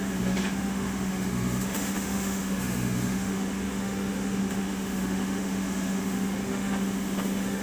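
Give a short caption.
Diesel engine of a Case 580 Super M backhoe loader running at a steady hum while the backhoe arm works. Several sharp knocks are scattered through it as the steel bucket strikes and shifts the concrete culvert pipes.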